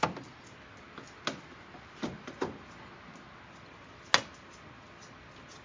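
A handful of sharp clicks and knocks, the loudest a little under four and a half seconds in: a metal headlight-removal key tapping and catching against the plastic trim as it is fitted into the access hole behind a headlight.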